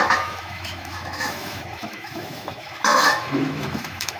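Dishes and kitchen utensils being handled and set down: a few sharp clinks and knocks, the loudest about three seconds in with a brief ring.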